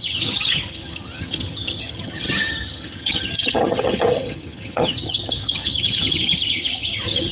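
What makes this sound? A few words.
metal pot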